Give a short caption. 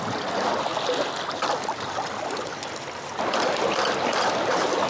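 Seawater washing and trickling among jetty rocks, with scattered clicks and knocks through it.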